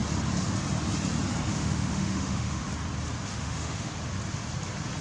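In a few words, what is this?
ambient noise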